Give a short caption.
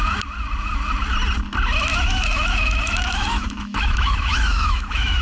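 Radio-controlled car's motor whining as it drives through long grass, its pitch gliding up and down with the throttle over a heavy rumble and rattle from the chassis on rough ground, heard from inside the body shell.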